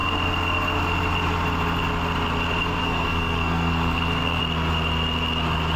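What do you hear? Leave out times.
Truck engine running steadily at an even speed, a constant low hum with a thin high whine above it.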